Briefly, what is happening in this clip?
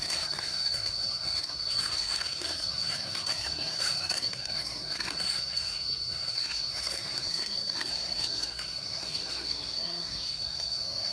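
A steady high-pitched insect drone, with scattered clicks and crinkles as instant-noodle packets are torn open and handled by a wood fire. A few faint drawn-out calls rise and fall in pitch now and then.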